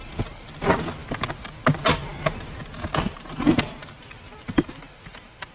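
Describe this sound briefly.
Plastic pry tool working along the seam of a laptop's plastic bottom cover, giving scattered faint clicks and snaps as the cover's clips are levered loose.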